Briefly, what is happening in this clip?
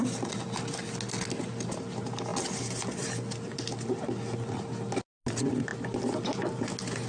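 Origami paper rustling and crinkling as hands fold and crease a lily model, with irregular light taps and scrapes of fingers pressing the folds flat.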